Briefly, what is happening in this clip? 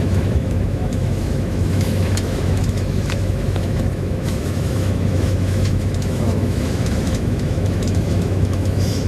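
Steady low hum heard inside an SJ X40 double-deck electric train standing at a platform: its ventilation and onboard electrical equipment running, with a fainter higher tone over the hum and scattered faint clicks.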